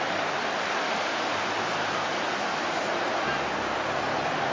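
Steady wash of ocean surf breaking on the shore, an even hiss with no let-up.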